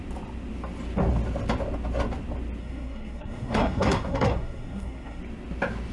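Diced raw potato pieces being scraped by hand across a wooden cutting board and dropped onto a plate: scattered soft taps and clicks, with a louder cluster of three knocks about three and a half to four seconds in.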